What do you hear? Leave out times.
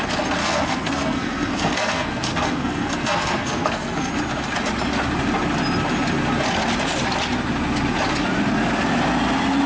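Peterbilt 320 automated side-loader garbage trucks working.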